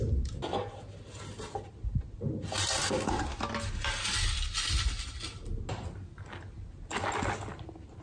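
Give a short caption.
Glitter and sequins shaken from a plastic bottle onto slime in a glass dish, and squishy foam toys being handled, in irregular bursts of scratchy, clicking noise.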